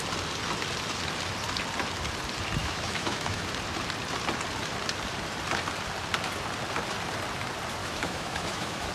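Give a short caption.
Steady rain falling on a terrace garden, a continuous hiss with scattered drop ticks on leaves and pots.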